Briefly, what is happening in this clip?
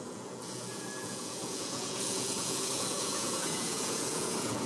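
Double-deck electric tram no. 331 running past on street track, its rumble growing louder as it draws near.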